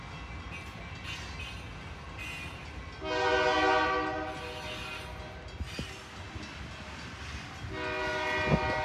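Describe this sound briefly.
Diesel locomotive air horn sounding two blasts over the rumble and clatter of a train on the rails.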